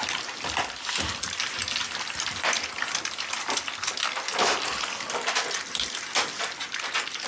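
Litter of three-week-old puppies lapping and smacking at wet mush: an irregular patter of small wet clicks and slurps, with a sharper click about two seconds in.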